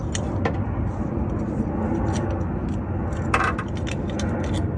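Small clicks and scrapes of a battery hold-down bar being worked into place over a car battery, with a louder brief rattle about three and a half seconds in. The bar is a tight fit over the taller replacement battery.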